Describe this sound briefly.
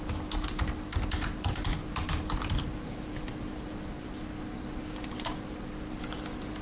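Typing on a computer keyboard, with keystrokes coming in short bursts separated by pauses, over a steady low hum.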